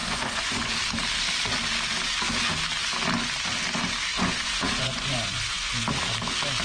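Mussels sizzling in a hot pan with sautéed onion and tomato, a steady frying hiss, with a few short knocks as they are stirred.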